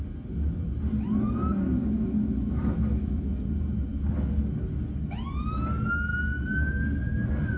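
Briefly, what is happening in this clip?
Many big cruiser and touring motorcycles, mostly Harley-Davidsons, rumbling past at low speed in a long line.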